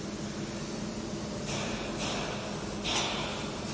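Han's Yueming WIND6025 12 kW fiber laser cutting machine running with a steady hum while its cutting head cuts sheet metal, giving short hissing bursts: two brief hisses a little before two seconds in and a louder one about three seconds in.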